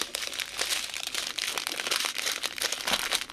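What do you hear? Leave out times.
Small plastic zip bags of diamond-painting drills being handled and stacked, the plastic crinkling and rustling in a dense run of small clicks.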